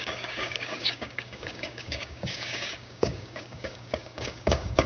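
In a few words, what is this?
flour bag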